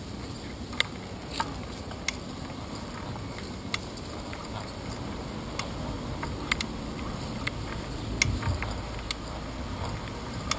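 Steady wind and road rumble from a bicycle in motion, picked up by a handlebar-mounted GoPro Hero 2. Sharp clicks and rattles come at irregular moments throughout.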